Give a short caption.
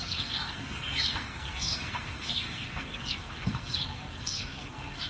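Birds chirping, faint: a steady stream of short, quick, falling calls from several birds.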